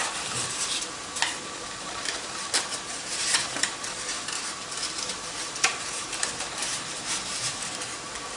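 Folded paper petals rustling and crinkling as hands fit the pleated pieces together, with a few sharp paper clicks, over a faint steady hum.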